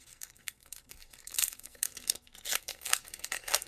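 Foil Pokémon booster pack wrapper crinkling and tearing as it is opened by hand: a quick run of small crackles, busier in the second half.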